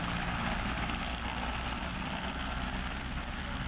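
Helicopter running on the ground on its skids with the main rotor turning: a steady engine whine over a low, even rotor and engine drone.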